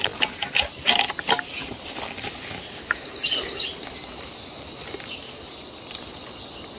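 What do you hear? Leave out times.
Outdoor ambience with a steady high-pitched insect drone.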